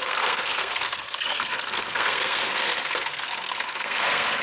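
Ice cubes poured from a plastic bin into a stainless steel pot of freshly pressure-cooked eggs, a dense continuous clatter of cubes striking the steel, the eggs and one another, swelling twice. It is the ice bath that stops the eggs cooking.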